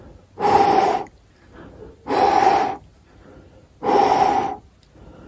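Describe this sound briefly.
A person breathing out hard onto a CO2 sensor from close up.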